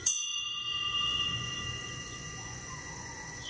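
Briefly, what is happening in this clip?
Two bells tolled alternately in a slow death knell (toque de difunto).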